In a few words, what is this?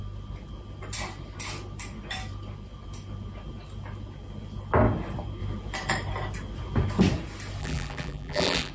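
dishes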